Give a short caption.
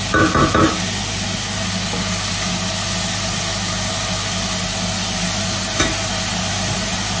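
Champignon mushrooms sizzling in a pan.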